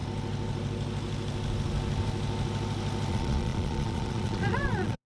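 Dodge Challenger SRT Hellcat Redeye's supercharged 6.2-litre HEMI V8 idling steadily, a thin steady whine over the low engine note. The sound cuts off abruptly near the end.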